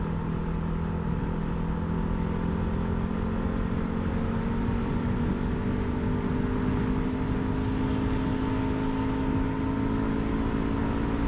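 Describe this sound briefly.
Yamaha WR250R's 250 cc single-cylinder four-stroke engine running at road speed, heard through a helmet-mounted mic with steady wind rush.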